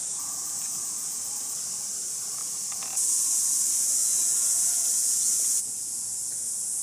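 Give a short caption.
Steady high-pitched outdoor hiss, as of an insect chorus in the bush.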